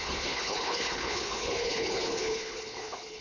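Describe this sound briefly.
Level-crossing warning bell ringing in a steady repeating beat.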